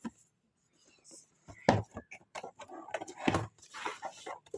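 Cardboard box being handled and set down on a glass tabletop: a few sharp knocks, the clearest about two seconds in and again past three seconds, between rustling scrapes of cardboard.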